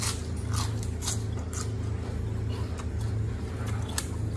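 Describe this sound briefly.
Close-up chewing of a mouthful of fresh lettuce leaves: crisp crunches and wet chewing, with irregular sharp cracks throughout, over a steady low hum.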